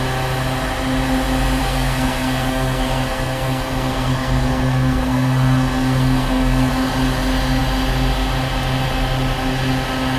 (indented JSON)
{
  "title": "paris, noisiel, allee boris vian, air blower",
  "date": "2009-10-13 16:02:00",
  "description": "two street workers clean the market place with air blower in the early morning\ninternational cityscapes - social ambiences and topographic field recordings",
  "latitude": "48.84",
  "longitude": "2.61",
  "altitude": "96",
  "timezone": "Europe/Berlin"
}